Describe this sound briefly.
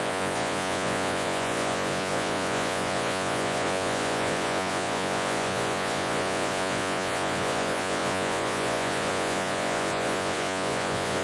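Steady, even rushing noise, like running water or wind, with no breaks or calls in it.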